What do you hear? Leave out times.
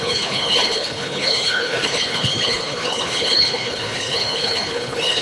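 Baby macaque screaming to call its mother.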